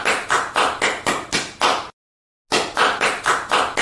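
Rhythmic claps, about four a second, each short with a quick ringing decay. The first run breaks off about two seconds in, and after a half-second pause a second run starts.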